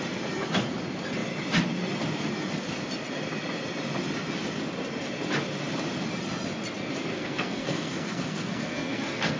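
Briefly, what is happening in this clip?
Loaded freight wagons, log and container flat cars, rolling past at close range.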